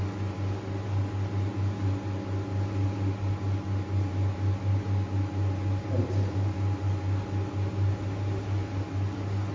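Steady low electrical or mechanical hum with a few fainter higher tones above it, its loudness wavering slightly and regularly.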